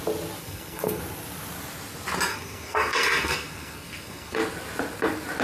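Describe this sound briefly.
Steel slotted spoon clinking and scraping against an iron kadhai as fried potato nests are lifted out of the hot oil: a series of light metal knocks.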